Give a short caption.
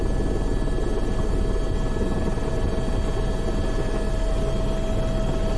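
Airbus helicopter's turbine engine and rotors heard from inside the cabin: a steady loud drone with a constant whine over it, as it makes its landing approach.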